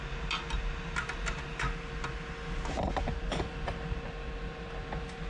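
Screwdriver working the screw terminals of a 3D printer's power supply block: scattered small metallic clicks and scrapes, the loudest about two and a half seconds in, over a steady faint hum.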